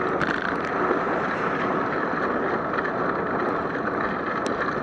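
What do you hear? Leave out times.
Bicycle riding on rain-soaked pavement: a steady hiss of tyres and water spray, with a few sharp knocks from bumps.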